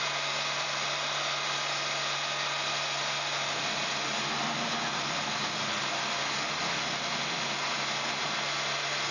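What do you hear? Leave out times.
Sieg X3 benchtop CNC milling machine running steadily.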